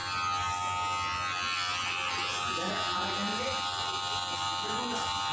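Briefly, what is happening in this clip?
Electric hair clippers buzzing steadily while cutting short hair at the nape for a taper.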